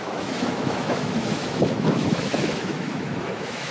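Wind buffeting the microphone and water rushing and slapping past a moving boat on choppy river water, with a brief louder buffet a little under two seconds in.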